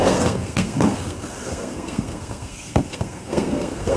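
Olfa 45 mm rotary cutter rolling through layered cotton fabric along an acrylic quilting ruler: a soft scraping rasp that fades after about a second, then a few light sharp clicks of the ruler and cutter being handled.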